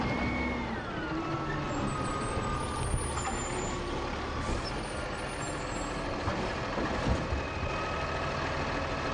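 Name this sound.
garbage truck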